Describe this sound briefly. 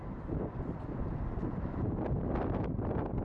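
Wind buffeting the camera microphone.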